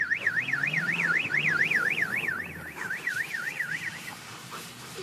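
Police car siren in its rapid yelp mode, a fast up-and-down wail of about four sweeps a second that cuts off about four seconds in, with a low rumble underneath.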